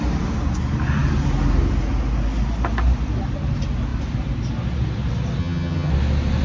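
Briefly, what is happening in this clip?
Road traffic passing on the street.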